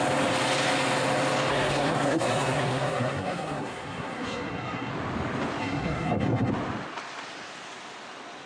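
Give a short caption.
Metra diesel locomotives running.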